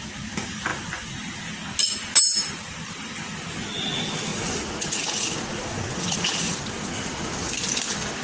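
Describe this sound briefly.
A steel ladle clinking against the rim of a steel pot, a handful of sharp knocks, over the steady bubbling of water at a rolling boil.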